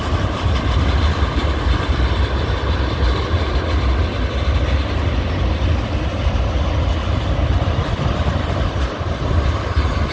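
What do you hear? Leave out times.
Freight train of tank cars rolling past.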